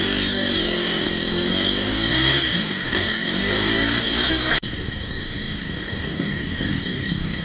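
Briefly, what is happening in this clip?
Dirt bike engines running and revving up and down over and over, heard through a helmet-mounted camera.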